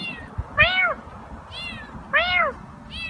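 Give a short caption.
A cat and a person imitating a cat trade meows back and forth, about a dozen in all. Each is a short call that rises and falls in pitch, alternating between a louder, lower meow and a fainter, higher one.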